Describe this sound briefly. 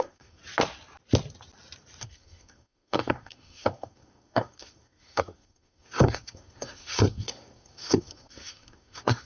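A series of sharp, separate knocks as loose rocks are picked up and set down against other rocks.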